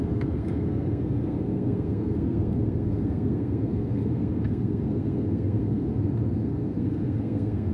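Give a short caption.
Steady low rumble inside an airliner cabin: the underwing jet engine and the airflow, heard from a window seat over the wing during the low approach to landing.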